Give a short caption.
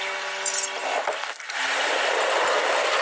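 Train running noise heard in the driver's cab as the train pulls away.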